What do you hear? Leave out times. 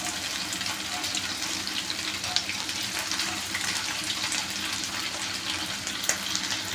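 Cornflour-coated chicken pieces deep-frying in hot oil in a kadai: a steady sizzle with scattered crackles and pops, and a steel spoon stirring the pieces in the oil.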